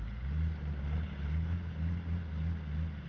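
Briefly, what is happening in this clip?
Off-road vehicle engines running under load during a tow-strap recovery: a VW Touareg pulling a Nissan Patrol Y60 that is hung up on a stump by its axle.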